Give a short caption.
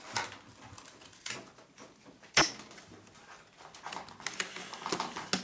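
Irregular clicks, knocks and creaks of chestnut sticks and laths being split and handled by hand.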